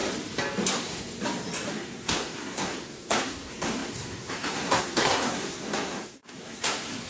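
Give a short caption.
Irregular hammering and clanking of metal being worked by hand, many sharp strikes over a steady workshop din. The sound cuts out briefly a few times.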